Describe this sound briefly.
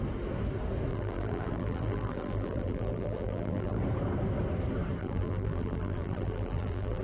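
Boeing P-8A Poseidon's twin CFM56 turbofan jet engines overhead.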